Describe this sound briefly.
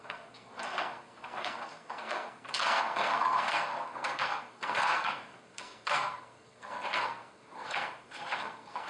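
Plastic balls rolling and rattling around the curved plastic track of a Catit Senses Speed Circuit, set going by a cat's paw.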